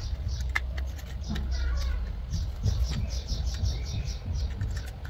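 Small plastic device case being handled and pressed back together by hand, with a few sharp plastic clicks and rubbing between them.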